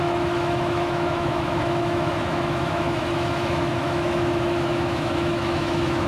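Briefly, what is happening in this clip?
Claas Jaguar 970 forage harvester, a V8 machine, running under load as it chops millet, alongside a tractor hauling the silage trailer. Steady machinery noise with a held whine of several tones over it.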